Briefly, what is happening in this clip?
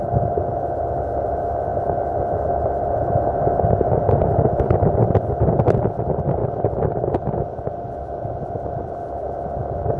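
Yamaha 40 hp two-stroke outboard motor running steadily, driving the boat along, with a few brief knocks.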